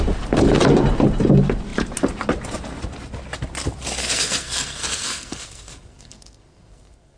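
Footsteps and rustling along a dirt hiking trail through grass, with a low wind rumble on the microphone. It starts abruptly, with a hissier stretch of rustling about three and a half seconds in, and fades away over the last couple of seconds.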